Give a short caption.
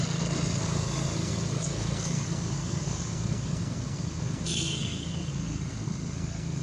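A steady low engine hum, like a motor vehicle running nearby, over a constant noise haze.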